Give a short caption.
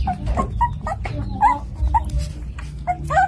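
Hungry young puppies whining and squeaking in many short, high yelps in quick succession while they jostle for a milk bottle, with clicking throughout and a steady low rumble underneath.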